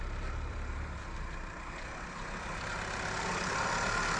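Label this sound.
car engine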